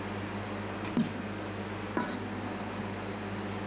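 Two sharp metal knocks about a second apart, from a metal ladle striking the rim of an aluminium ring cake pan as batter is ladled in, over a steady low hum.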